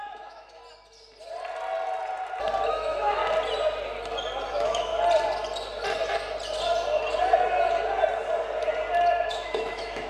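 Basketball game sound in a large hall: a ball bouncing on the hardwood court, with players' and spectators' voices. It gets louder about one and a half to two and a half seconds in, where the clip changes.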